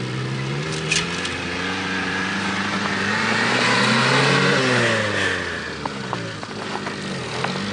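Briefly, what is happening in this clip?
Suzuki Samurai's engine revving as the jeep is driven through snow.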